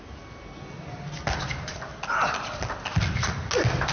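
Table tennis ball being served and rallied: a quiet moment, then a sharp click about one and a half seconds in, then more clicks of the celluloid ball off rubber bats and the table, mixed with heavy thuds of players' feet stamping on the floor.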